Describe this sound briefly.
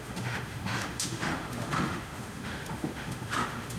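Hoofbeats of a ridden horse moving steadily on soft arena dirt.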